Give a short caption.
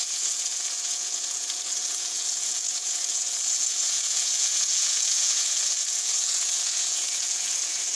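Coconut oil in a steel pan sizzling softly around frying coriander seeds, shallots and garlic.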